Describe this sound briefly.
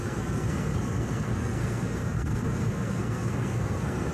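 Steady low drone of a cargo ship under way.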